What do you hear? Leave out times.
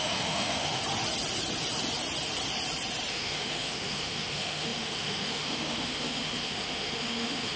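Automatic tool changer CNC router running its auto tool-length sensing cycle.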